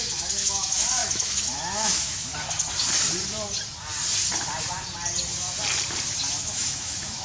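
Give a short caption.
Voices talking in the background over a steady high hiss.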